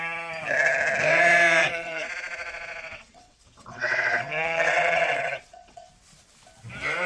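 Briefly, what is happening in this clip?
Sheep bleating.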